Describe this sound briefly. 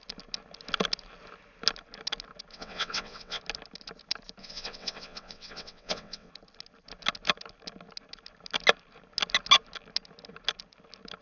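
Handling noise from an action camera on a hand-held pole while riding through powder snow: crackling rubs and scattered sharp knocks over a steady hiss.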